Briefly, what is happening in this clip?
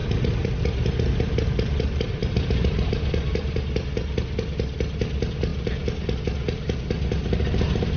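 Railroad speeders (small track motorcars) running along the rails, their small engines firing in a rapid, even beat as they roll in one after another.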